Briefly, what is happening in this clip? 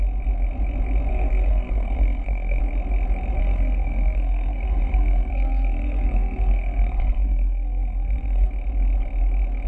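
Steady, heavy wind noise on the microphone of a camera riding on a moving bicycle.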